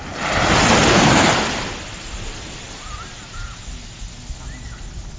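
A small wave breaking and washing up the beach, swelling to a hiss about half a second in and fading out over the next second, with low surf wash afterwards.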